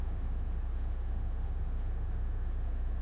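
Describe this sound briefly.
Mitsubishi Montero Sport's engine idling steadily, heard from inside the cabin as a deep, even rumble.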